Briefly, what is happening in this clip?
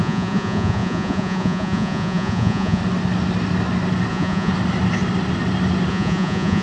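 Combine harvester running in a wheat field, a steady engine drone mixed with the rush of its machinery.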